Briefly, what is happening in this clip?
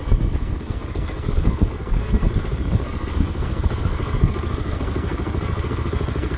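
Motorcycle engine running steadily as the bike rides along, with a low rumble.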